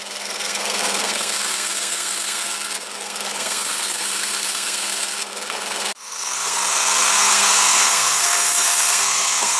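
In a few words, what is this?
bandsaw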